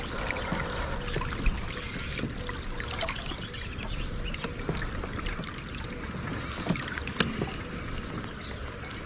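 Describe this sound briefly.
Water lapping and trickling against a kayak hull, with scattered light clicks and knocks.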